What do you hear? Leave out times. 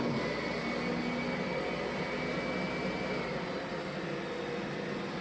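Kirby upright vacuum cleaner running smoothly, a steady motor hum with a faint high whistle.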